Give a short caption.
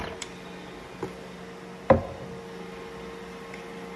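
A few light clicks and knocks of things handled on a kitchen counter.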